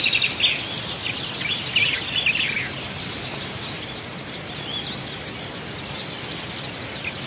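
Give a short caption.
Small songbirds singing in bursts of rapid twittering trills.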